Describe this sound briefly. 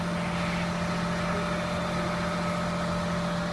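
Fire engine's diesel running with a steady, unchanging drone close by.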